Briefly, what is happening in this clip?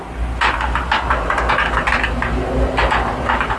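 Typing on a computer keyboard: a few separate key presses.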